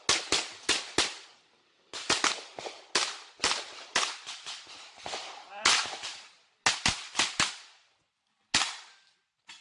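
A 9x19 mm blowback pistol-calibre carbine firing rapid shots, mostly in quick pairs and short strings, with brief pauses between groups.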